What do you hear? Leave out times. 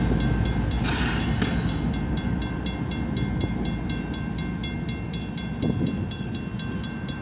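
Griswold mechanical crossing bells ringing in a fast, even series of strikes with a steady ringing tone.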